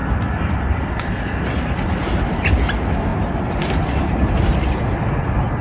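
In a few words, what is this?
outdoor ambience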